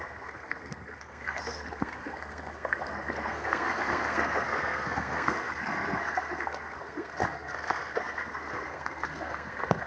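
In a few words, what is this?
waves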